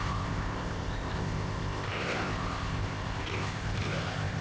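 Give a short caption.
Road traffic: motor vehicle engines running close by with a steady low hum, and vehicles passing.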